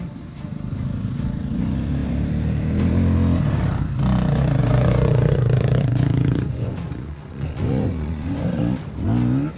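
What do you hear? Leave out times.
Enduro dirt bike engine revving.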